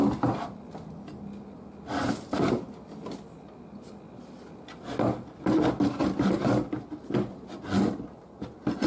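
Handling of a wooden-cabinet tube radio on a workbench: irregular knocks and short scraping rubs, in clusters about half a second in, near the middle and toward the end.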